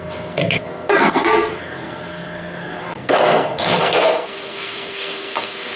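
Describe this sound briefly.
Kitchen work sounds: steel vessels and utensils clinking and knocking many times, and water poured into a steel bowl.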